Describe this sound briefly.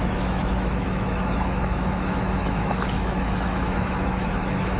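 Steady motor-vehicle noise with a constant low hum, and a few faint clicks.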